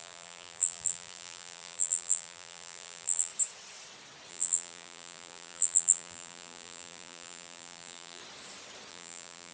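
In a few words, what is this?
northern cardinal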